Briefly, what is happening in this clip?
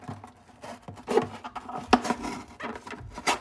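A freshly sharpened Cuisinart kitchen knife slicing through a cardboard box: a dense, irregular run of scratchy crackles and scrapes as the blade cuts the card.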